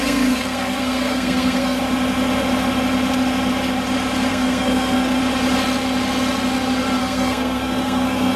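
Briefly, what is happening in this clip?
Vermeer wood chipper running under load, its engine holding a steady note while it chews through branches and blasts chips out of the discharge chute in an uneven grinding rush.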